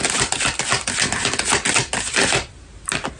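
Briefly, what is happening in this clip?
Tarot cards being shuffled and handled by hand.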